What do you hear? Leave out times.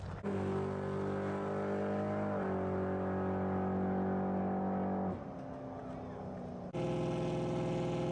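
Turbocharged LS V8 drag car at full throttle.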